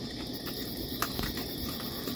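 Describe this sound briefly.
A steady night chorus of crickets, with faint scattered clicks and crunches of raccoons eating food from metal bowls.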